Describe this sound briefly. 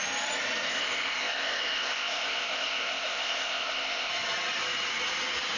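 Small Tesla turbine with a 3-inch rotor driven by a rushing jet of steam. A high whine rises steeply as the rotor spins up and holds at a very high pitch.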